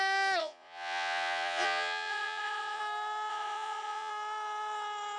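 A man shouts a short "Eo!" into a microphone, falling in pitch at the end, and the crowd cheers. Then, from about one and a half seconds in, he holds one long "Eo" call at a steady pitch.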